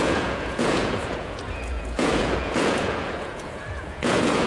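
Aerial firework shells bursting overhead: five sharp bangs over about four seconds, each followed by a long fading echo.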